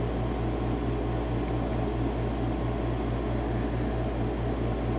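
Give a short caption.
Steady low hum with a regular pulsing throb, as from a fan or motor running in a small room.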